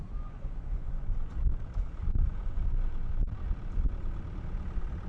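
Truck driving, its engine running with a steady low rumble, heard from the open back of the truck.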